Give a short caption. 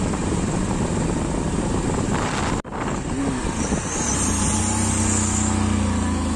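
Motorcycles riding along a road: steady engine drone and wind rush.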